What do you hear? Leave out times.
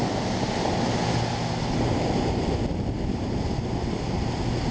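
Heavy wind rush on the microphone of a camera mounted on a moving motorcycle, over the steady drone of the motorcycle's engine at cruising speed.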